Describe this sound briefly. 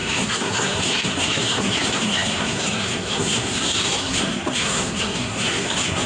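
Wooden spatula stirring and scraping around a karahi of thick, sugary flour-milk mixture, in quick repeated strokes, with a steady low hum underneath.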